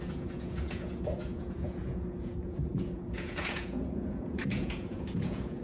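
Handling noises as a small dog is dressed in a fabric party outfit: cloth rustling and a few soft knocks against the counter, over a steady low hum.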